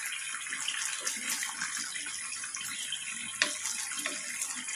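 Coconut-milk stew bubbling at a boil in a stainless steel pot while a wooden spatula stirs it, with one sharp knock a little past halfway.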